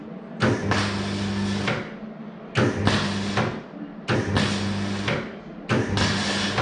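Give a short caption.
Welder arc running on aluminium frame profiles.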